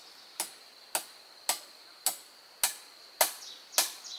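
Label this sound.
tool strikes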